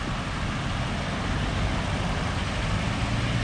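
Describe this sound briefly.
Water from a wall fountain falling and splashing: a steady rushing hiss that grows gradually louder, with a low rumble underneath.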